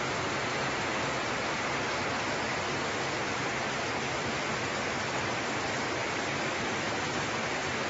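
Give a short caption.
Heavy monsoon rain pouring down steadily on corrugated tin roofs and foliage, a dense, even hiss with no let-up.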